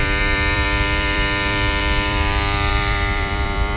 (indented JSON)
{
  "title": "city park, Maribor - transformator, night crickets, fingernails",
  "date": "2015-08-01 22:18:00",
  "latitude": "46.57",
  "longitude": "15.65",
  "altitude": "317",
  "timezone": "Europe/Ljubljana"
}